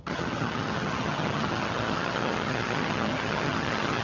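Steady rush of breaking surf and wind, starting abruptly just after the start.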